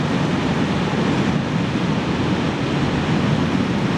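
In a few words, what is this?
freight train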